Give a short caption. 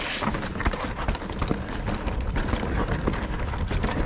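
Nukeproof Mega 290 mountain bike descending a rough, rooty trail at speed: wind buffeting the camera's microphone over the rattle of chain and frame and the knobby tyres on loose dirt, with frequent knocks over roots.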